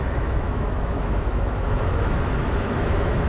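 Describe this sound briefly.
A bus driving through town streets: steady engine and road noise with a deep rumble that swells and eases several times as it speeds up and slows.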